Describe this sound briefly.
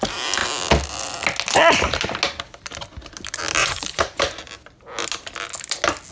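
Clear plastic blister packaging crackling and crinkling as hands squeeze and flex it to pop small toy figures out, with many sharp clicks and snaps.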